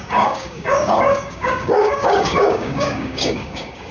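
Dogs barking repeatedly in short barks, about three a second, easing off near the end.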